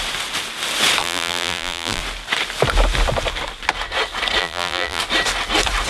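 Hand saw cutting through dead wooden poles in back-and-forth strokes, with sharp cracks of dry wood and crunching of dry leaves underfoot. The strokes come thick and fast in the second half.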